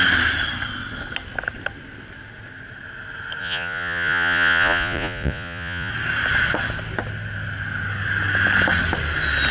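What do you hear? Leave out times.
Motorcycle riding heard from an onboard camera.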